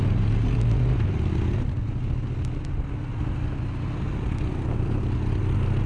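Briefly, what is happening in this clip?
A 2000 Honda Shadow Aero 1100's V-twin engine droning under way, heard from the rider's helmet with wind rushing over the microphone.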